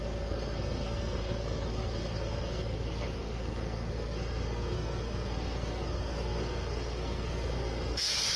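Truck-mounted borewell drilling rig and its compressor running steadily. Near the end a loud rush of compressed air starts suddenly as the borehole blows out cuttings and mud.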